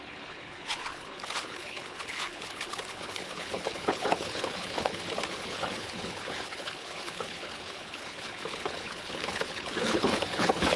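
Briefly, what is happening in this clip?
Slimy live eels being rubbed and kneaded by gloved hands in a plastic colander: a fast, irregular run of wet clicks and slaps.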